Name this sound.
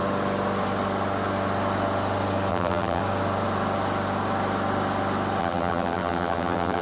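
lawn mower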